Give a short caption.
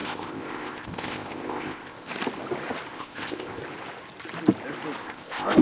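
Dragon boat crew paddling in unison: the paddle blades catch and pull through the water in a steady rhythm of splashes over the wash of water along the hull.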